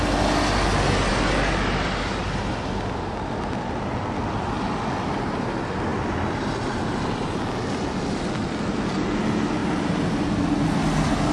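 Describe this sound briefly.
Heavy trucks passing on a rain-soaked road, diesel engines running and tyres hissing through the spray.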